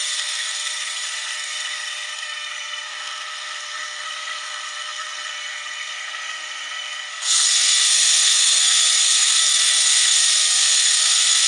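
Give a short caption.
Metal lathe turning a taper on a metal bar: the machine's steady whine with the hiss of the tool bit cutting metal and throwing chips.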